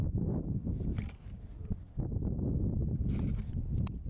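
Wind buffeting an action camera's microphone: a rough low rumble that drops away briefly about two seconds in, with a sharp click near the end.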